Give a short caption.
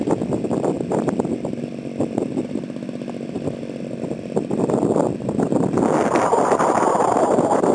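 Engine of a radio-control Stearman biplane running as the model taxis on grass, its pitch rising and falling with the throttle. It gets louder.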